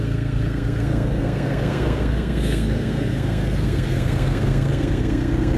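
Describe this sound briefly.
Motorcycle engine running at road speed under steady wind and wet-road noise.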